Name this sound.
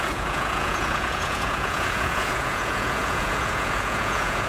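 reverse alarm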